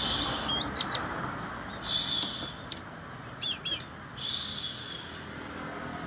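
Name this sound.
blue flycatcher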